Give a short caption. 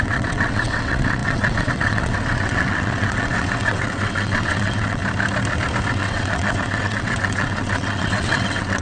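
A 90-horsepower outboard motor running steadily at trolling speed, a constant low hum with a fast, even pulse.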